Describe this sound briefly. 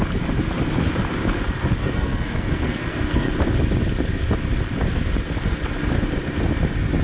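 Barton Volcano 50cc moped riding on a loose gravel road. Its small engine hums steadily under wind noise on the microphone, with the tyres crackling over the gravel.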